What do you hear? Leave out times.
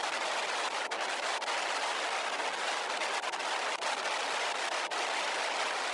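Steady rush of wind and tyre noise from a moving vehicle at road speed, with faint clicks now and then.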